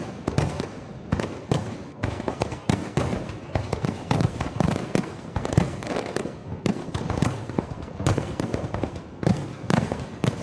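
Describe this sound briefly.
Large aerial fireworks display.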